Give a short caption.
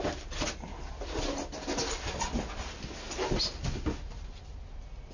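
Polystyrene foam packing being pulled off a table saw.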